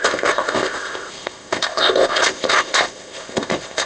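A hand handling a knob and switch on a plastic RV switch panel: a string of small, irregular clicks and scrapes.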